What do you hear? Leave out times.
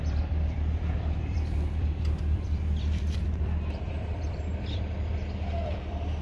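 A diesel engine idling steadily nearby, a low even drone.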